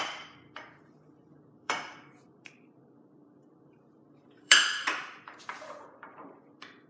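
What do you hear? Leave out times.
A ceramic plate and cups clinking and knocking against each other and on a stone countertop.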